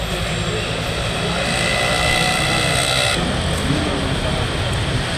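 Steady engine-like drone with faint voices in the background; a high whining band joins in the middle and cuts off abruptly about three seconds in.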